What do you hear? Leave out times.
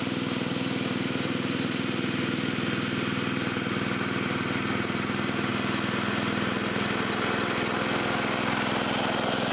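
Small petrol engine of a 7¼-inch gauge miniature locomotive with hydrostatic drive, running steadily and loud at high power while hauling a freight train.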